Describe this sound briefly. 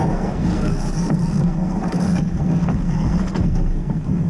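Wind buffeting the microphone of a deck-mounted camera as a sailboat sails along, with water rushing past the hull. The sound is a loud, continuous low rumble with no breaks.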